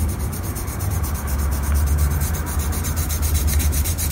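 Colored pencil shading on paper in quick, even back-and-forth strokes, a soft steady scratching.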